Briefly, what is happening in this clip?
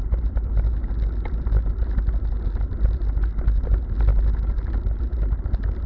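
Bicycle rattling and its tyres rumbling over cobblestones at speed, with wind buffeting the microphone. Steady and loud throughout, with no pauses.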